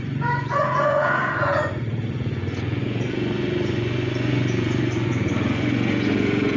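A rooster gives one short crow about half a second in. An engine hums steadily underneath, slowly growing louder.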